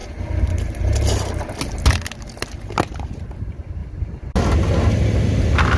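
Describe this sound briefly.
A car tyre rolling over and crushing a series of objects on asphalt: a plastic tub of water beads, a plastic toy jeep and slime-filled balloons. It gives crunching and cracking of plastic.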